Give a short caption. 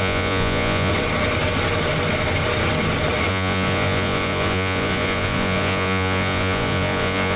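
EMS 7000SMZ2 vibrating microtome running automatically in repeat mode, its motors giving a steady hum and whine as the vibrating ceramic blade sections an agarose block.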